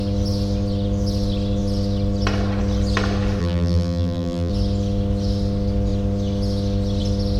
This terminal station is located a few hundred metres away from Qalet Marku Bay, where the submarine cable was pulled ashore in December 2013. At the Terminal Station, electricity from the submarine cable will be received at 220kV and stepped down to 132kV. It is then fed to the Maltese grid via cables passing through a purposely-built 6.5 kilometres tunnel leading to the Kappara Distribution Centre. The cables connecting the Terminal Station to the Distribution Centre comprise three circuits, each with three single core cables in trefoil formation. At the other end of the terminal, the Interconnector cable heads towards Sicily through an 850 metre underground culvert until it reaches Qalet Marku Bay, at Bahar ic-Caghaq.
Some shooting is going on nearby.
(SD702, DPA4060)